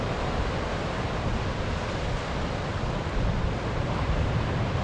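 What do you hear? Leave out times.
Sea waves washing and breaking against a shore of black volcanic rock, with wind buffeting the microphone.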